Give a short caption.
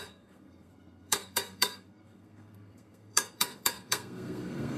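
Hammer blows on a steel ring fitted over a truck rear axle shaft held in a lathe, driving it onto the shaft. The blows come in four quick bursts of three or four sharp metallic strikes each, with short pauses between them.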